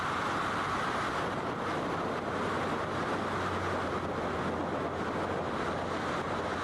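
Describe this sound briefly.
Steady rush of river water with wind noise on the microphone, and a low steady hum underneath.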